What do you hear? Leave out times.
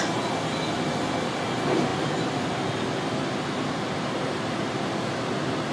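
Excimer laser firing during surface ablation of the cornea: a loud, steady rapid buzz.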